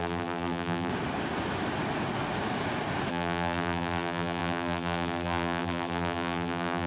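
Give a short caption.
Fast mountain stream rushing white over boulders, a steady churning of water.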